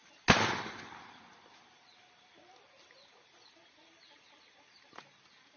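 A lodong, a homemade cannon fuelled with methylated spirit, fires once about half a second in: a single loud, thunderous boom that rings out and dies away over about a second.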